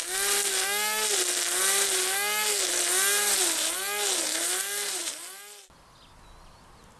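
Corded electric string trimmer running, its motor whine dipping and recovering in pitch about twice a second as the line cuts through grass. It cuts off abruptly about five and a half seconds in.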